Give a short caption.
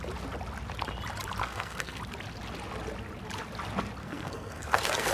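Lake water lapping and trickling around a swimmer floating on her back.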